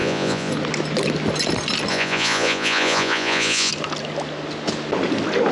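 Creek water splashing and dripping close by as a trout is handled in a landing net held in the stream, with irregular small splashes and taps.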